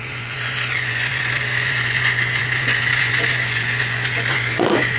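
CO2 gas hissing steadily out of an airsoft 1911 replica's gas magazine as the cartridge is pierced: the magazine is leaking badly past its seal. A single sharp click near the end.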